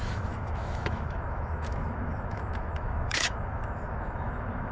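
A camera shutter clicks once, sharply, about three seconds in, with a fainter click about half a second in. Under it runs a steady low rumble.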